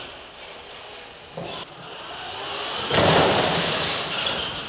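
R/C monster trucks driving, their motors whining, with a sudden loud burst of noise about three seconds in as one truck tumbles over.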